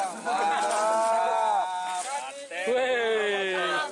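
Men's voices in two long, drawn-out calls: the first held steady for about a second and a half, the second starting near the three-second mark and sliding down in pitch.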